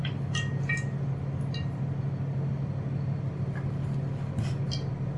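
A few faint light clicks and taps as a steel tumbler is pressed into thick rolled dough on a wooden board to cut out rounds, over a steady low hum.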